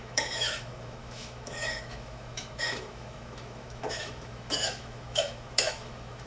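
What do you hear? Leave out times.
A metal spoon scrapes and clinks against a frying pan as a bitter melon and egg stir-fry is stirred, in a dozen or so irregular short strokes.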